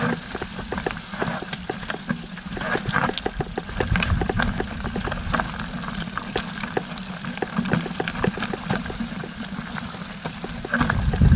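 Mountain bike rattling down a rocky singletrack: a dense, uneven run of clicks and knocks as the bike and camera mount are shaken over stones. About eleven seconds in, a louder low rumble of wind buffeting the microphone sets in as the trail opens and the speed rises.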